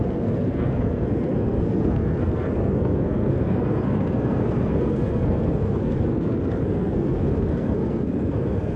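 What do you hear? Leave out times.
Steady, dense rumble of wind buffeting the camera microphone together with a motorcycle's engine and tyres running along a gravel dirt road at speed.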